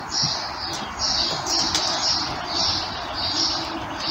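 A steady series of high, scratchy chirps, about two a second, from an unseen calling animal, over a faint steady hiss.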